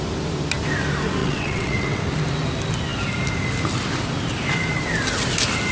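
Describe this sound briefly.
Baby long-tailed macaque giving a string of thin, whimpering coos, each sliding down in pitch, some held briefly before they drop.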